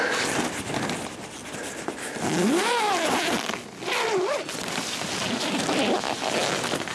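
Rustling, crackling and scraping with scattered small clicks, as something hidden is stirred. About two and a half seconds in, a drawn-out pitched sound rises and falls, with a shorter one after it.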